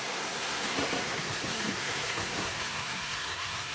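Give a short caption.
Model train running on the layout's track.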